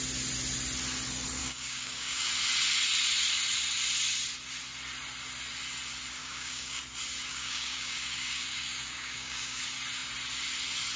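Airbrush spraying thinned paint: a steady high hiss of air that dips briefly and swells again a few times. A low hum underneath stops about a second in.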